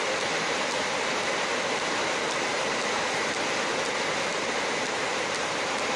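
TIG welding arc on thin 304 stainless steel pipe, a steady even hiss. Faint sharp ticks sound about twice a second.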